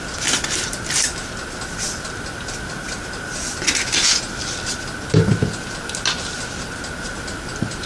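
Spice shaker jars being handled: a few separate clicks and knocks as jars and lids are picked up, shaken and set down on the countertop, the dullest knock about five seconds in, over a faint steady high-pitched tone.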